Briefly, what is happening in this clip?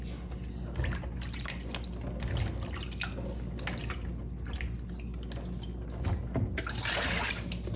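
Kitchen tap running into a plastic salad-spinner bowl as strawberries are rinsed by hand in a stainless steel sink.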